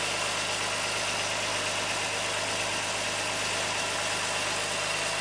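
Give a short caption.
Mercedes-Benz MB trac 1800 Intercooler tractor's turbocharged diesel engine idling steadily with the tractor standing still, a steady high whine over the low engine note.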